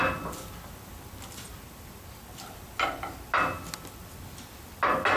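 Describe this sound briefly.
Metal parts and hand tools clanking and clinking while a panhard bar is fitted to a truck's rear axle. There are about eight sharp knocks, each with a short ringing tail, coming in small clusters.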